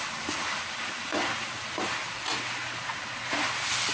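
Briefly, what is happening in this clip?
Chicken pieces sizzling in a hot metal wok while being stirred, with a utensil knocking sharply against the pan a few times. The chicken is browning in its own fat and juices.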